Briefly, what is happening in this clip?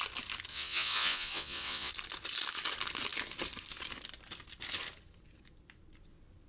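Trading card packaging being torn open and crinkled by hand: plastic box wrap and pack wrappers ripping and rustling.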